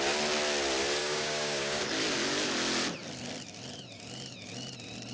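Mini Rod pulling tractor's engine running flat out under load, its pitch wavering as the tyres dig. About three seconds in, the throttle is cut and the engine drops abruptly to a much quieter low idle.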